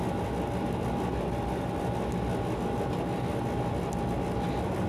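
Steady mechanical drone with a thin, steady whine running through it. A few faint clicks come from a hex key turning in the AC's suction service valve.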